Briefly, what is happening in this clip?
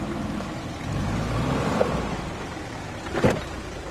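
4x4 SUV engine revving up and down in bursts as the vehicle crawls over rocks and mud, with sharp knocks as it lurches over the stones.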